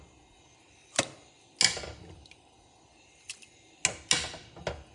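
Metal tongs clinking and clanking against a metal pot as cooked oxtails are lifted out of the broth. A few separate knocks, the sharpest about a second in, with a quick run of light clicks near the end.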